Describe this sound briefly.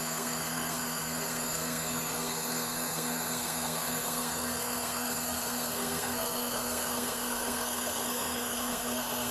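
Spindle of a CNC Bridgeport-type knee mill running as an end mill takes a light finishing cut around the edge of an aluminium plate part, with flood coolant spraying on the cutter. A steady whir and hiss with a constant hum underneath.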